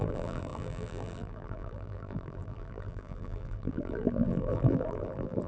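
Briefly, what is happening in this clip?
Scuba breathing heard underwater.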